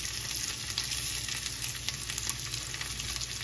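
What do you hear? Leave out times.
Tater tots frying in rendered pancetta fat in a pan: a steady sizzle with many small pops.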